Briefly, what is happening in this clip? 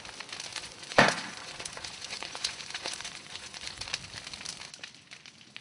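Fire burning in a wooden allotment garden house.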